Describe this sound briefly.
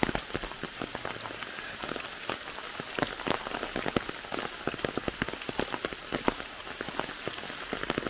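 Rain falling in a forest: a steady hiss with many separate drops ticking sharply all through.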